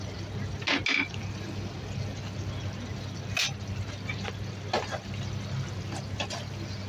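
Twisted dough sticks bubbling and sizzling in a nonstick frying pan, with a faint steady hum under it. A wooden spatula knocks against the pan twice in quick succession about half a second in, the loudest sounds, then a few more single knocks as the sticks are turned.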